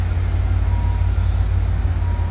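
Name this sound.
locomotive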